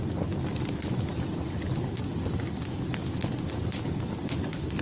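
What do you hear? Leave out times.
Split firewood logs burning in the open firebox of a wood stove, crackling faintly with scattered sharp pops.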